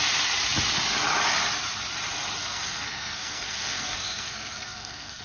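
Pancake batter sizzling as it is poured into hot oil in a frying pan: a loud hiss at first that dies down over the next few seconds.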